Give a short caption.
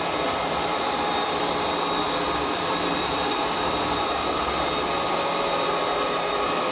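Ecovacs Deebot 901 robot vacuum cleaner running a cleaning pass, its suction fan and brushes whirring steadily with a faint whine as it drives around.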